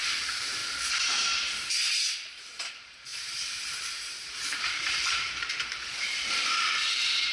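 Engine assembly line factory noise: a hissing wash of sound, mostly high-pitched, that drops away for about a second around two seconds in and swells again near the end.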